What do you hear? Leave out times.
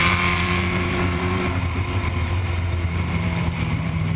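Spec Miata's four-cylinder engine under racing load, heard from inside the stripped cockpit.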